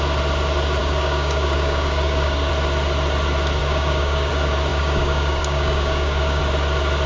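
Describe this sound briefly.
Diesel air heater running in a tractor cab: a steady blower hum and hiss with a few faint clicks.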